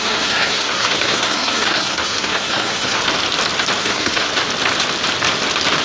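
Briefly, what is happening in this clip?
Steady rain falling, an even dense patter of drops that holds at the same level throughout.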